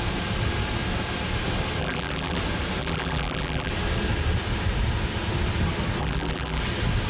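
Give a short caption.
Steady low rumbling noise with no clear beat or tone.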